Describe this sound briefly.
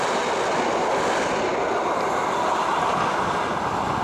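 Passenger train of red coaches running past close by.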